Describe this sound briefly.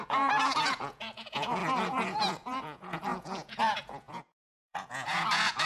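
A flock of geese honking, many calls overlapping without pause.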